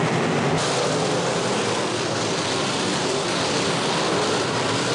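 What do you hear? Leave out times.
A pack of IMCA Modified dirt-track race cars' V8 engines running hard at race speed, a blended engine noise whose pitch wavers up and down as the cars lap.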